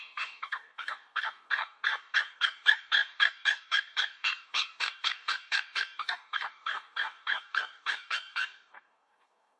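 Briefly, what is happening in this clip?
White-tailed eagle calling.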